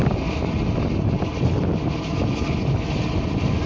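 Wind rushing over the phone's microphone on the open deck of a moving tour boat, over the steady running of the boat's engine.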